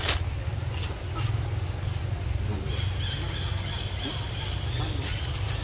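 Steady high-pitched insect drone, joined about three seconds in by a second, lower pulsing insect trill that stops near the end, over a constant low rumble. A brief crackle sounds right at the start.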